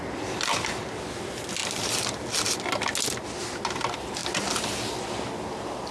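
Irregular clicks, knocks and rattles of a white plastic mains transformer and scrap electrical cables being handled and dropped, over a low steady background noise.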